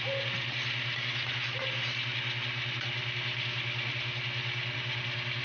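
Pork and liver adobo sizzling as it is sautéed dry, without its broth, in a metal wok, with a few sharp clicks of the spatula against the pan.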